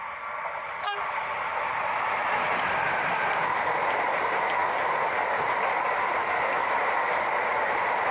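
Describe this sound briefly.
A Renfe class 253 (Bombardier Traxx) electric freight train passes close by at speed, its long rake of empty car-carrier wagons making a loud, steady rush of wheels on rail.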